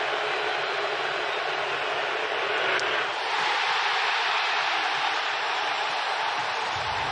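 Ballpark crowd cheering, a dense steady roar of many voices that swells slightly after a single sharp pop about two and a half seconds in.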